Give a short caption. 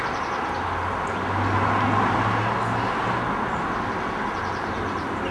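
Outdoor ambience.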